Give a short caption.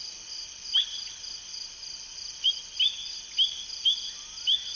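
Night-time insect chorus: a steady high pulsing trill.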